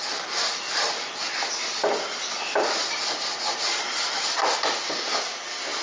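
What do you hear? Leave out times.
Hand rubbing mold-release paste wax (honey wax) over the surface of a mold: a steady scrubbing rub, with a few light knocks against the mold.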